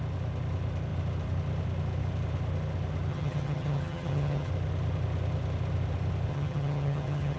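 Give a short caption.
Heavy diesel engine running steadily, heard from inside a vehicle cab. It grows louder.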